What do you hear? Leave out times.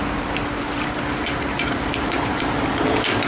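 Metal spoon stirring in a ceramic bowl, clinking lightly and repeatedly against the sides as it dissolves sugar into lime juice and fish sauce.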